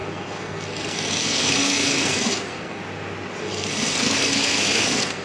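Industrial sewing machine stitching cotton fabric in two runs of about two seconds each, the motor speeding up and then slowing at each run, with a steady motor hum between them.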